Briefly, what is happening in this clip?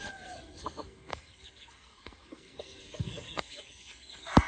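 Rooster crowing.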